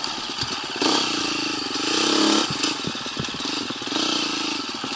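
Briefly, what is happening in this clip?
125 motorcycle engine running as it is ridden, its sound rising and falling, with scattered knocks and clatter throughout.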